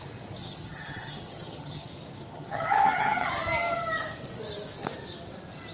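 A rooster crowing once, about two and a half seconds in, a call of about two seconds with a rising then falling pitch. A single sharp click follows shortly after.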